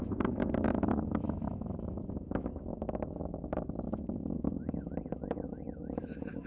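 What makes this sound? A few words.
rocket motor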